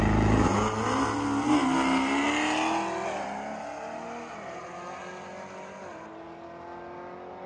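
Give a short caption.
A drag race car engine launching hard.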